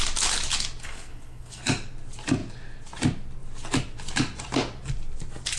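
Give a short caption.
Foil trading-card packs being torn open, the wrappers crinkling in several longer stretches, with short clicks and snaps of cards being handled and flipped through in between.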